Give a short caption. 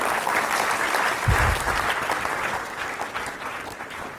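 Audience applauding.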